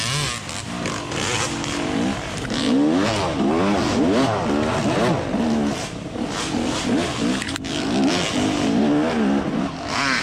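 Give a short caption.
Yamaha YZ250 two-stroke dirt bike engine revving up and down without pause as it is ridden along a rough, rutted trail, with frequent knocks and clatter from the bike over bumps and roots.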